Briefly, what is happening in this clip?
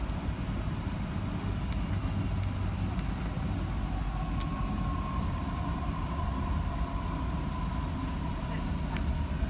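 MTR South Island Line metro train running on its track, heard from the front of the train.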